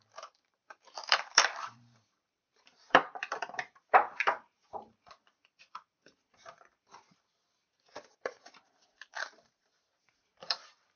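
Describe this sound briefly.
Handling noises: small hard items and packaging being picked up and set down, with irregular clicks, taps and crinkling in several short bursts.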